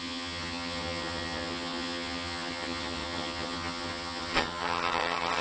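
Front-loading washing machine's drum slowing after a spin, its motor whine falling in pitch. Nearly four and a half seconds in there is a sharp click, and a steady low hum starts.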